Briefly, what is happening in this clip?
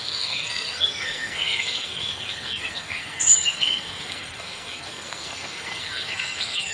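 A chorus of many small birds chirping and twittering at once.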